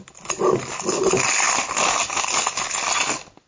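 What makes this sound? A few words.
plastic packaging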